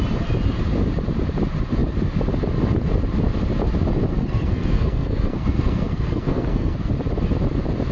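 Multi-needle computerized embroidery machine running and stitching: a loud, steady, fast clatter.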